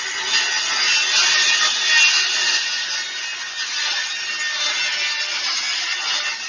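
Handheld circular saw running under load, ripping a long straight cut through a large sheet board at a fairly even level.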